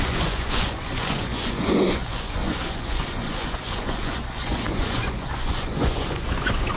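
Low wind rumble on the microphone with faint ticking from a spinning reel being cranked to bring in a hooked fish. One short, loud sniff comes about one and a half seconds in.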